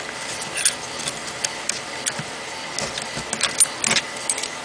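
Steel C-clamp being screwed down by hand, with irregular sharp metallic clicks and ticks from the turning screw, its sliding handle bar and the clamped parts as the clamp presses a steel roll pin into the trigger guard.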